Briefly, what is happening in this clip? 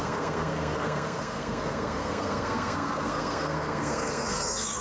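Irish Rail 29000 class diesel multiple unit passing through the station at speed.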